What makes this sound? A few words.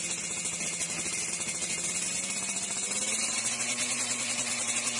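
motorcycle exhaust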